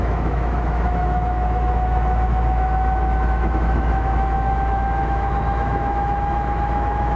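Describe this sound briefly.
Odakyu 1000 series electric train with a Mitsubishi GTO-VVVF inverter, heard from inside the car: under power, its traction whine rises slowly in pitch as the train gathers speed.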